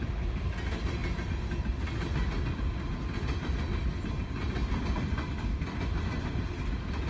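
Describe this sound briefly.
Coal hopper cars of a freight train rolling past: a steady rumble of steel wheels on the rails, with a clickety-clack as the wheels cross the rail joints.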